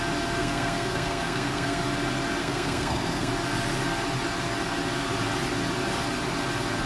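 A small motor running with a steady hum and a faint high whine.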